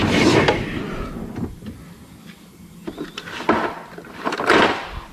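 Metal tool-chest drawer sliding, then two sharp knocks about a second apart near the end.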